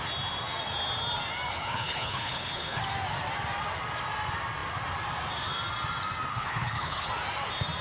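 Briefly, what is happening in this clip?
Busy volleyball hall: sneakers squeaking on the sport court floor and volleyballs being struck and bounced, over a constant babble of voices.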